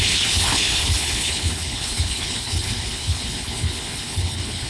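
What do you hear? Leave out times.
Two TNT Smoke Chest smoke fireworks hissing as they burn and pour out smoke.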